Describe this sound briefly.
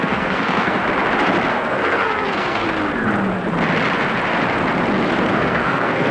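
Battle noise: steady rifle and machine-gun fire mixed with shell explosions, with several whistles falling in pitch through it.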